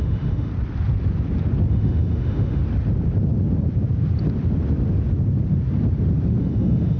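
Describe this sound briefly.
Wind buffeting the camcorder microphone.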